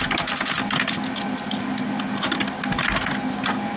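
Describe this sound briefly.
Metal hand tools and hardware clinking and rattling as parts are fitted by hand, with irregular clicks and several runs of quick ticking. A steady low hum runs underneath.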